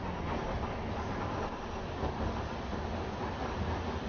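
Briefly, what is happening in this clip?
Hankai Tramway Mo 351-series tram running on street track, its nose-suspended (tsurikake) traction motors and gears whining over a steady running rumble, with clicks and rattles of the wheels on the rails.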